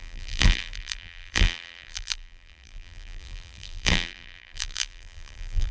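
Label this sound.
rifle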